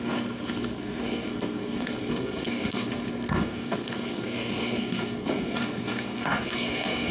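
Red silicone spatula stirring a dry, crumbly chocolate frosting mix in a stainless steel mixing bowl: a steady scraping, broken by a few sharp knocks against the bowl, the loudest about three and a half seconds in, again about six and a half seconds in, and at the end.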